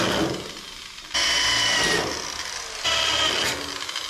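Corded electric drill run in three short bursts, its attachment grinding against rusty sheet metal, with the motor's whine falling away after each burst as the trigger is released.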